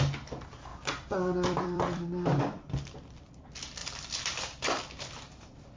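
Foil-wrapped hockey card packs being handled and set down with light clicks and crinkles, then a pack wrapper torn open with a crinkling rip about four seconds in. A short steady hum sounds in the middle.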